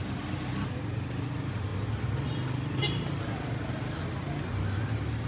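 Road traffic, with a vehicle engine running steadily and one short, high-pitched sound about two and a half seconds in.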